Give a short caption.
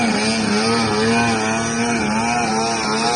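Snowmobile engines held at high revs as the sleds skim across open water, the pitch wavering up and down continuously, with a rush of spray noise.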